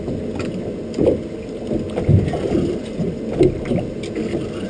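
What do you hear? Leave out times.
Small boat ambience: water lapping against the hull, with irregular low knocks and bumps.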